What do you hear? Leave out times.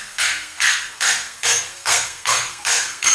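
Flat of a Chinese cleaver slapping down on long green chili peppers on a wooden chopping block, smashing them flat.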